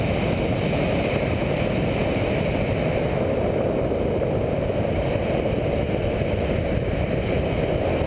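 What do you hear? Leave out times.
Single-engine propeller plane in flight: a steady, loud mix of engine, propeller and rushing airflow, heard from a camera on the tail.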